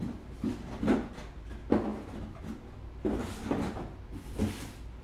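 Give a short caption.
Hands handling trading-card packs and cards on a table.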